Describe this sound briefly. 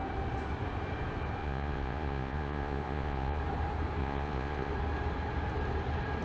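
BART A2 car running along the track, heard from inside its cab: a steady rumble of wheels on rail with a faint steady whine over it.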